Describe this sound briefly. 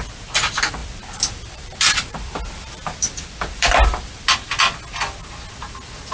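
Scattered light clicks and metal clinks of bolts and a hand tool being handled while a filler cap is bolted onto a motorcycle fuel tank.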